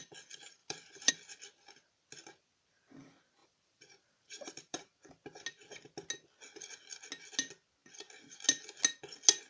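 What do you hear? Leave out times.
Metal spoon stirring thick pink slime mixture in a cut-glass bowl, scraping and clinking against the glass in irregular strokes with a few short pauses. This is the glue and dissolved baking-soda mix being worked until it forms slime.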